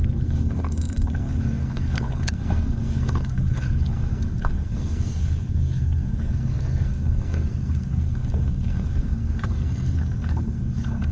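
Water slapping and splashing against a kayak's hull on choppy sea, with scattered small clicks, over a steady low hum.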